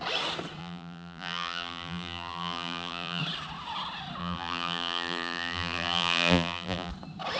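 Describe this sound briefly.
Traxxas Slash 4x4 RC truck driving on a dirt track: its electric motor and gears whine, rising and falling in pitch with the throttle, with many sharp knocks from the tyres and chassis on the dirt.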